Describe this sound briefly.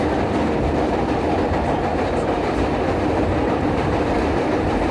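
Vintage New York City subway train running at speed, a steady rumble with wheels clicking over the rail joints and a few sharper clacks.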